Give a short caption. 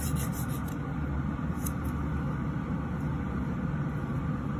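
Steady low hum of a nail dust collector fan running under the hands.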